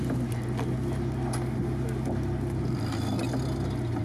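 Lada Niva engine idling steadily while the car sits stopped on a steep climb, with a few short clicks and knocks over it.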